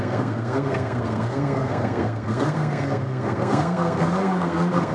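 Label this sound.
car engine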